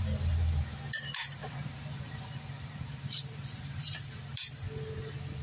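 A metal knife clinking against the rim of an aluminium flan mold (llanera), then the mold knocking on a ceramic plate as it is turned over and lifted off: several short, sharp clinks over a steady low hum.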